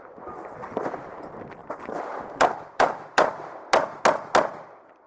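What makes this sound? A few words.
pistol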